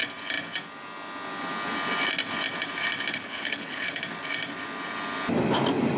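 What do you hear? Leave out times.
Workshop sounds: scattered knocks and clinks of tools and metal being handled.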